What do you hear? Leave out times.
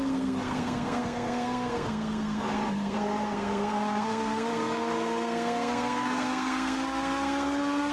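Legends race car's motorcycle-derived four-cylinder engine at racing speed, heard from inside the cockpit.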